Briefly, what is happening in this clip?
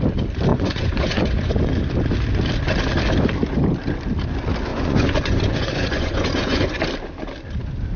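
Trek Marlin 5 mountain bike rolling downhill on a dirt trail: a steady rumble of tyres on dirt with rattling knocks over bumps, mixed with wind rushing over the microphone.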